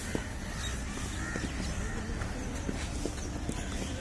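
Crows cawing several times over a steady low outdoor rumble.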